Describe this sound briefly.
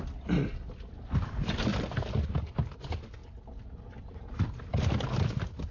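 Fish and crushed ice being handled into a boat's plastic fish box.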